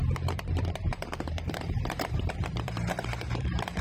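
Fireworks bursting: a dense run of cracks and crackles over a heavy, continuous low rumble.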